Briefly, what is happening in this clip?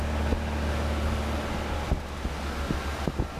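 Alfa Romeo Spider Duetto's 1600 twin-cam four-cylinder engine on the move, heard from the open cockpit.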